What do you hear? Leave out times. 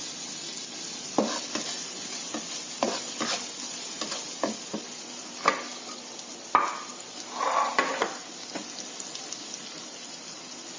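Chopped vegetables sizzling in oil in a nonstick frying pan, stirred with a spatula that scrapes and knocks against the pan many times.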